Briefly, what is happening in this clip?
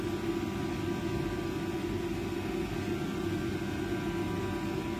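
Steady drone of a commercial kitchen's exhaust hood and equipment running.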